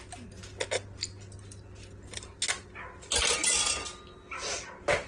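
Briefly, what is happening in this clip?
Metal wire whisk stirring a tall cup of iced milk tea, its wires rattling and clinking against the ice and the side of the cup.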